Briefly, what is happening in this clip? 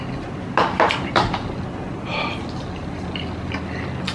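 Chopsticks and paper instant-noodle cups clicking and knocking against each other and the table while eating.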